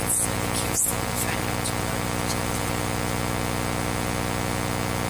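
Steady electrical hum with room tone. Two brief high hisses come about half a second and a second in, like the sibilants of faint speech.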